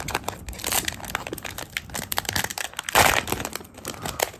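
Foil wrapper of a Panini Prizm Monopoly trading-card pack crinkling as it is torn open by hand, with a loud crackle about three seconds in.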